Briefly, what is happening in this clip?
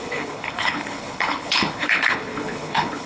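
Light, irregular clicks and taps of hard plastic parts being handled and pressed together as the blue and black halves of a litter picker's handle are fitted back into place.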